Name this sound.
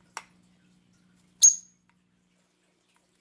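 lovebird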